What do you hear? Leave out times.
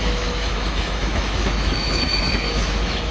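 Steam locomotive 35028 Clan Line, a rebuilt Merchant Navy Class Pacific, moving slowly with its train through curved station track: steady wheel-and-rail noise with clicks over the joints and a faint squeal of flanges on the curve.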